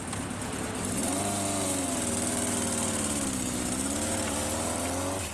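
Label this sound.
motorcycle engine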